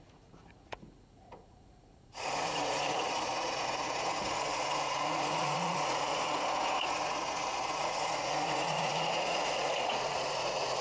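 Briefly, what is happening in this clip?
Technofix 308 tin toy parking garage running: after a few faint clicks.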